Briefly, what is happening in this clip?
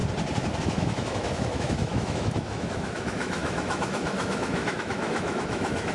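Two-cylinder BR Standard Class 7 'Britannia' Pacific steam locomotive 70013 'Oliver Cromwell' working hard up a steep bank with nine coaches. Its exhaust is heard from an open carriage window together with wheel noise and rushing air.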